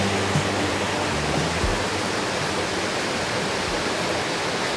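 Forest stream rushing steadily over rocks, a continuous even hiss of running water.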